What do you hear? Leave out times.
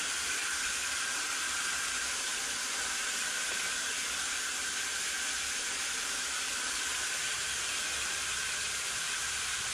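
High-pressure sewer jetter running, water jetting through a Warthog root-cutting nozzle in the drain line as it cuts tree roots: a steady hiss with a faint high tone.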